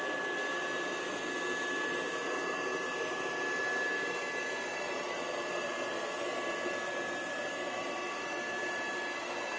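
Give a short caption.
Miele Scout RX3 robot vacuum cleaner running on carpet.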